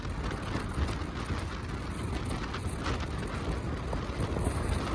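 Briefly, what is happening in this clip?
Wind buffeting the microphone of a phone riding on a moving motorcycle, over steady road and motorcycle running noise.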